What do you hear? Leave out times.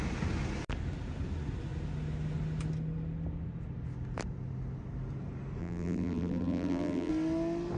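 A car engine pulling hard through the gears, heard from inside a moving car over heavy road noise.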